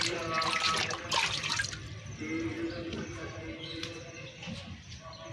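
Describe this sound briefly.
Water splashing and dripping in a tub as small fruits are washed by hand.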